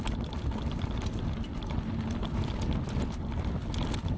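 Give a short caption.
Mountain bike descending a bumpy dirt and grass track: wind rushing over the handlebar-mounted camera's microphone, with tyre rumble and frequent knocks and rattles from the bike jolting over the ruts.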